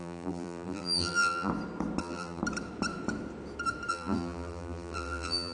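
Marker squeaking on a whiteboard as words are written: short squeals of one pitch, again and again, with sharp taps of the tip between strokes.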